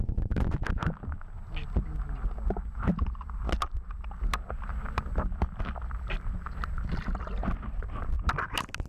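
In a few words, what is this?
water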